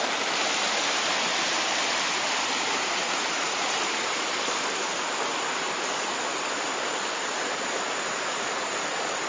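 Waterfall and stream water rushing steadily over rocks, an even, unbroken rush with a faint steady high-pitched tone running through it.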